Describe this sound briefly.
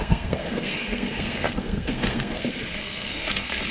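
Mountain bike rolling over a rough dirt and rock trail.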